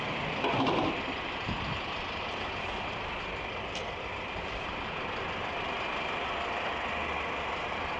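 Steady vehicle engine idling under a dense, even background noise, with a brief louder noise about half a second in and a single sharp click about three and a half seconds in.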